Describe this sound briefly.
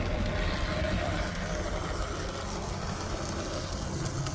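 Märklin Z-scale V36 diesel model locomotive running on track: its tiny electric motor and gears make a steady mechanical whir with fine ticking.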